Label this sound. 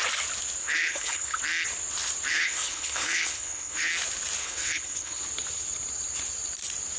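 duck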